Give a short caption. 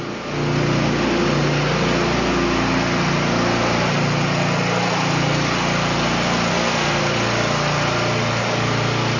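Small gasoline engine of a cart-mounted pressure washer running steadily under load, with the hiss of its high-pressure water spray hitting wet concrete.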